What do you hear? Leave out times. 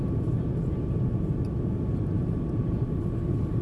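Steady cabin noise inside an Airbus A330-300 in flight: a deep, even rumble of engine and airflow, with a faint high steady tone above it.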